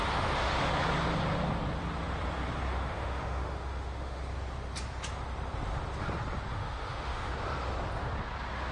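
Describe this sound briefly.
Steady wind rumble on the microphone of a moving bicycle, mixed with road traffic noise, with a few faint clicks.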